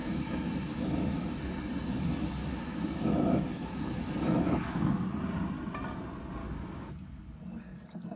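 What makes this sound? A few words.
gas torch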